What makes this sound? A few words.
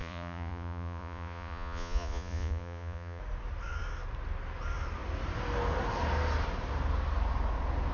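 bird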